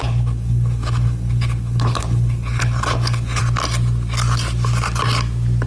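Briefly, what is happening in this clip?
A small plastic spatula scraping and crumbling pressed eyeshadow out of palette pans, a dense run of fine scratches.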